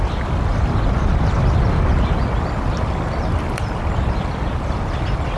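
Wind rumbling on the microphone outdoors, gusting harder about half a second in, with faint high ticks and one sharp click about three and a half seconds in.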